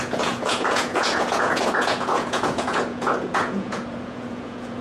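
Small audience applauding at the end of a poem, the clapping thinning out and stopping about three and a half seconds in.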